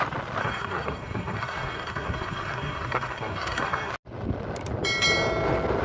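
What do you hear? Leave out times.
Motorcycle engine running at cruising speed with wind rushing over the microphone, a steady engine hum under the noise.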